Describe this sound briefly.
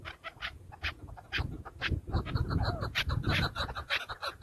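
Chukar partridge calling: a rapid, uneven run of short clucks.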